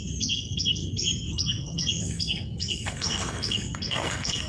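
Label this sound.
bird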